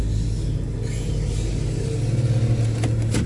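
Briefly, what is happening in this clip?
Hummer H2's V8 engine running under load, heard from inside the cab.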